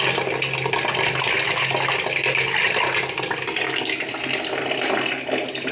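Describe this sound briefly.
Steady running water with a low hum underneath.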